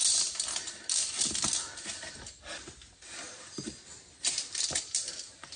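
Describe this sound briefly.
Irregular clicks and clinks of climbing gear, carabiners and lanyards on the via ferrata's steel cable, with scrapes against the rock as a climber pulls up a steep overhang.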